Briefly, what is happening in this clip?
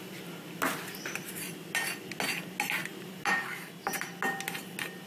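A white plastic spoon tapping and scraping on a plate while serving rice.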